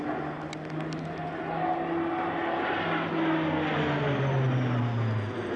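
Pilatus PC-12 NG single-engine turboprop (Pratt & Whitney PT6A-67P) flying a low display pass, its engine and propeller drone steady at first, then loudest and dropping in pitch about three and a half seconds in as it passes overhead.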